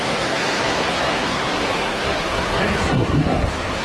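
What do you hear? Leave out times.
Creek whitewater rushing over boulders, a steady loud rush. A few low thumps of wind or handling on the microphone come through it.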